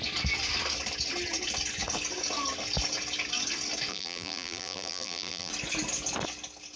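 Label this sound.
aquarium water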